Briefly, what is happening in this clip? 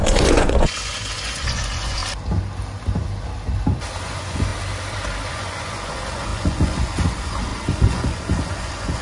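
Prawns frying with chilli in a stainless wok, sizzling steadily, with a plastic spatula stirring and scraping.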